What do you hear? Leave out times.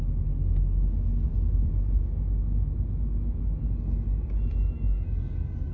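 Low road and engine rumble inside a moving car's cabin, swelling and easing several times.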